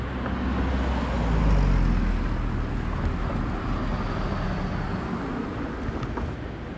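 A motor vehicle passing on the road: a low engine rumble that swells to its loudest about one to two seconds in, then fades away over steady traffic noise.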